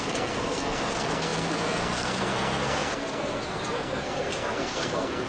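Street traffic noise with a vehicle engine running, a steady low hum under a rushing haze, which cuts off abruptly about three seconds in. After that, quieter street ambience with people talking in the background.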